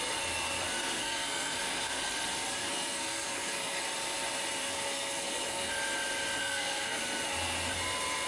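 3D printer running: a steady hiss with a faint stepper-motor whine at a few steady pitches that shift now and then, and a small click near the end.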